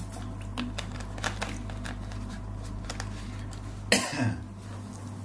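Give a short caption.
A man coughs after drinking water.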